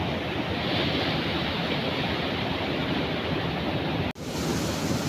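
Rushing mountain stream tumbling over boulders in small cascades: a loud, steady rush of white water. The sound cuts out for an instant about four seconds in and then resumes.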